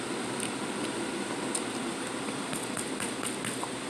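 Mouth sounds of chewing a snack close to the microphone: a quick run of five or six sharp wet clicks about three seconds in, over a steady background hiss.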